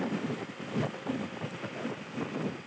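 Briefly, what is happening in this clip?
Wind buffeting the microphone on a moving 50cc motorbike.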